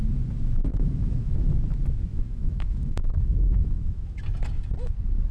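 Wind buffeting the camera microphone, an uneven low rumble with a few small clicks.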